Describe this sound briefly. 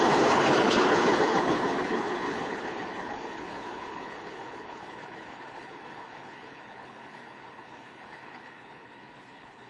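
New York City subway train passing through at speed without stopping.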